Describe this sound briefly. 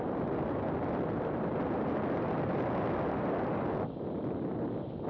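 Loud, steady wind rush buffeting the microphone of a motorcycle riding at highway speed.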